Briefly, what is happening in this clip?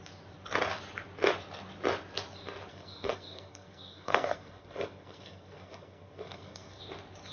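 Hard white banslochan (tabasheer) pieces crunched between the teeth.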